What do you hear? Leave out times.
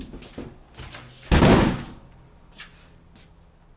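Cardboard packaging being handled and dropped: a few knocks.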